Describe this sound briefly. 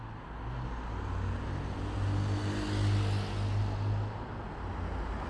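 Street traffic.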